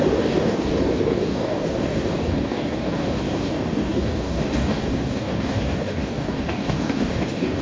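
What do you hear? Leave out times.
Freight train cars rolling past.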